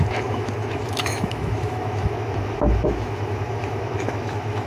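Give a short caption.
A rat gnawing and chewing a wedge of raw pumpkin, heard as faint scattered clicks over a low background hum.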